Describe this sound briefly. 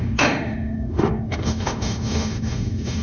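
Water squirted from a squeeze bottle onto hot copper refrigerant pipe at a heat pump's reversing valve, hissing in short bursts as it hits the metal.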